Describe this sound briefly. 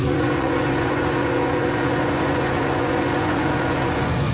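Approaching Norfolk Southern freight's lead locomotive, a GE ES44AC, sounding its multi-chime air horn.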